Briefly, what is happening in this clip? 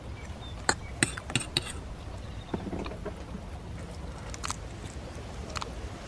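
Metal fork tapping and scraping on an enamel plate as it breaks apart fried fish in sauce.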